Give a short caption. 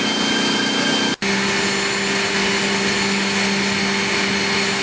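Steady turbine whine and drone of an MV-22 Osprey, several constant tones held over a dense rushing noise.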